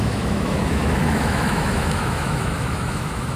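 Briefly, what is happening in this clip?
Road traffic.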